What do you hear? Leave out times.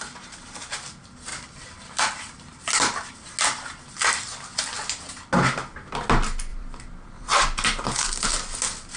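A trading-card box being opened by hand: plastic wrapping crinkling and tearing, with irregular clicks and taps as the box and wrapped cards are handled.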